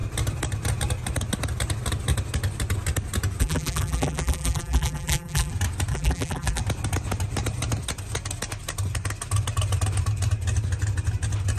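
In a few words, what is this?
car engine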